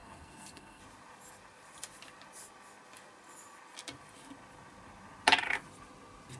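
Small parts and tools handled on a workbench: faint scattered clicks, then two louder clacks about two seconds apart, the second a single sharp knock.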